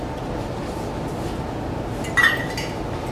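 A light clink of kitchenware about two and a half seconds in, with a short ring, and a fainter tap near the start, over steady room noise.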